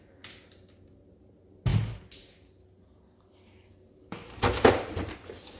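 A wooden kitchen cabinet door opening with small clicks, then shutting with a single thump about two seconds in. Near the end comes a run of clattering as a drawer holding a rack of spice jars is pulled open.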